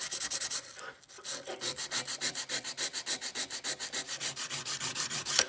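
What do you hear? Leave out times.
Abrasive paper rubbed by hand over a steel open-end wrench, rapid back-and-forth sanding strokes in long runs broken by short pauses.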